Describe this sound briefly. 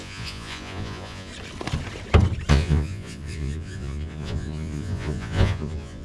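Rod and reel handling sounds from a hooked bowfin being fought from a small aluminium boat: repeated clicks and ticks over a steady low rumble.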